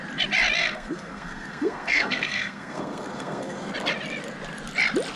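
A gull calling repeatedly, about four calls a second or two apart.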